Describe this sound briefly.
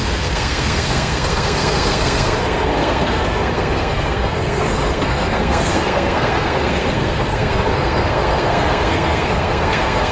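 Diesel-hauled works train, led by a class 55 and an ex-DB class 233 Ludmilla diesel locomotive, running past on the rails. Its engines and wheels make a steady, loud rumble.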